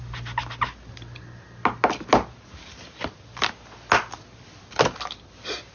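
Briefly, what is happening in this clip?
Clear acrylic stamp blocks clicking and knocking against one another and the craft desk as they are handled and set down while the stamps are wiped clean.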